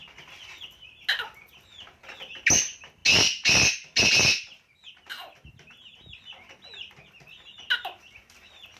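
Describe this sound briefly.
Black francolin calling.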